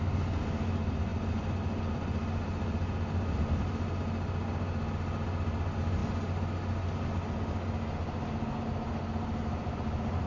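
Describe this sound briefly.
Scania CN94UB Omnicity bus engine and driveline running steadily at cruising speed, heard from inside the saloon as a low drone with road noise.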